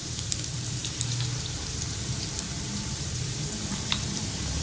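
Potato and gram-flour pakoras deep-frying in hot oil: a steady sizzle with scattered small pops and crackles.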